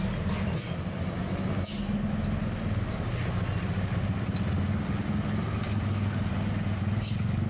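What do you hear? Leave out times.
Heavy diesel trucks running past on the road.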